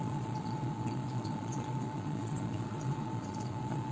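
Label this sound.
background noise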